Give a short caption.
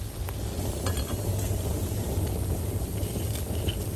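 Cooking noises.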